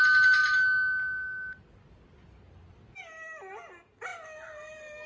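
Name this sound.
dog howl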